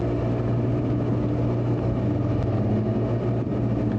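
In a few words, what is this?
engine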